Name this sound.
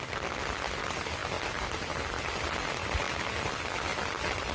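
rain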